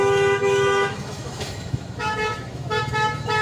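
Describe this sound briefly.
Vehicle horns honking in street traffic.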